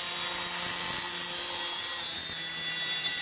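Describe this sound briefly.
Small battery-powered electric motor in a diecast Dinky Hawker Hurricane model, spinning its propeller.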